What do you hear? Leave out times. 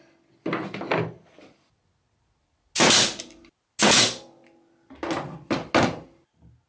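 Pneumatic brad nailer firing several sharp shots, driving brads into plywood.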